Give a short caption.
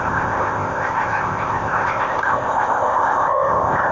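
A large flock of Canada geese honking all at once as it takes flight.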